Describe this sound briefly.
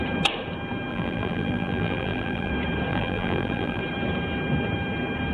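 Steady hiss and electrical hum with a thin high whine, from a police body camera's microphone.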